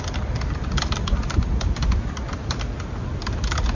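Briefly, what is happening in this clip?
Typing on a compact keyboard.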